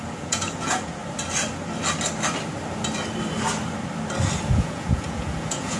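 Metal spatula scraping and clinking against a metal kadai as chunks of chicken and vegetables are stirred and turned, with scattered light scrapes and a few dull low knocks near the end.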